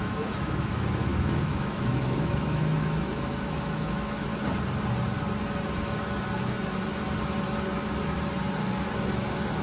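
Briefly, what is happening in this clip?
Steady hum of bakery machinery, with several steady tones running under it and no breaks.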